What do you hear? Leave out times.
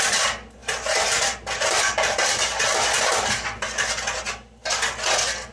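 A spoon scraping and clinking against a baking pan as butter is spread around it, in a run of rough strokes broken by a few short pauses.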